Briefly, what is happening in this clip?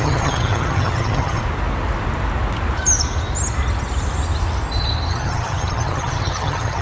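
Outdoor woodland ambience: a steady low rumble with scattered short bird chirps throughout.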